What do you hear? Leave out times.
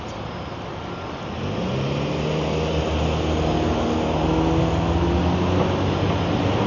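Downtown street traffic: a steady hum of cars passing.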